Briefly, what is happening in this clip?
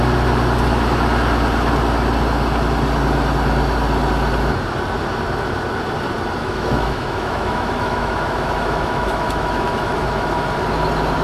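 Semi-truck diesel engine running with road noise, heard from inside the cab while driving at about 30 to 40 mph.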